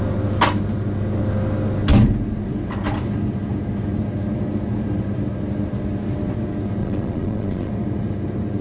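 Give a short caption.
Freight locomotive cab on the move.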